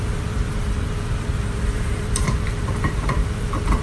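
Dog gnawing a chew toy, a scatter of short clicks and crunches over the second half, over a steady low hum and rumble.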